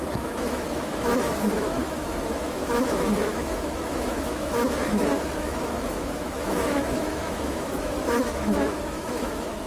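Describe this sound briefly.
Dense, steady buzzing of a swarm of insects.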